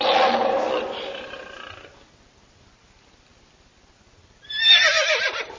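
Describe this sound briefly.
Three loud animal-like calls with a wavering pitch.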